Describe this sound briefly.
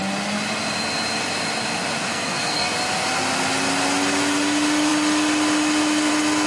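Hoover Galaxy SC228 1400 W cylinder vacuum cleaner's motor running.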